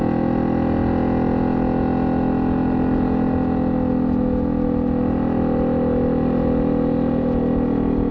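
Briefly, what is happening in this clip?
Honda C70's small four-stroke single-cylinder engine running steadily at held revs through a banana-style ('pisang') exhaust.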